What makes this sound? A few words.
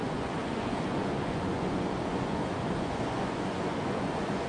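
ocean waves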